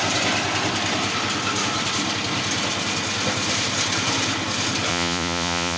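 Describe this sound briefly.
Engine-driven areca nut peeling machine running steadily at low throttle, its engine hum mixed with a constant rattle of dried nuts and husks tumbling through it.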